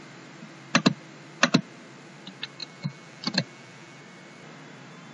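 A few scattered computer keyboard key presses, short sharp clacks at an uneven pace, stopping a little past halfway.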